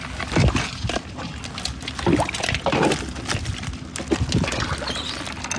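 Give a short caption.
Water splashing and pouring in irregular surges.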